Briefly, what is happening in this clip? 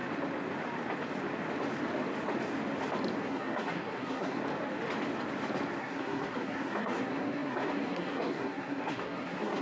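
On-board running sound of a KiHa 47 diesel railcar with its original DMF15HSA diesel engine, travelling at speed: a steady rumble with irregular clacks as the wheels pass over rail joints.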